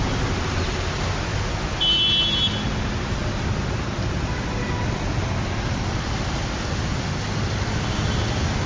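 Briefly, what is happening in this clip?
Steady rush of traffic and water as vehicles drive through a flooded street.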